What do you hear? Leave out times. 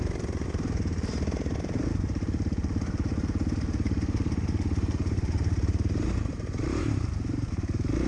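Dirt bike engine running steadily as the bike is ridden along a rough trail, heard from the rider's helmet.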